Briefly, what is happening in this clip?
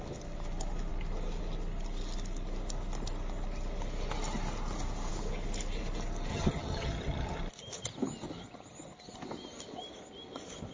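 Low steady hum of an idling vehicle engine, with scattered sharp clicks.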